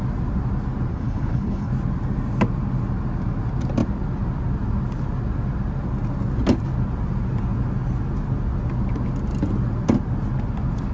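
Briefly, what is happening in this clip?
Steady low rumble of an Airbus A380's cabin in cruise flight. A few light clicks and knocks come through it as a drinking glass is handled on the seat's side console.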